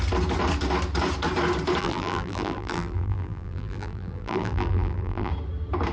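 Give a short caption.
A steel spoon scraping and clinking against a stainless-steel kadhai as spices are stirred and fried, in many short irregular strokes over a low steady hum.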